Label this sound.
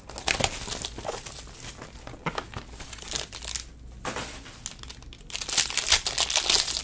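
packaging wrapper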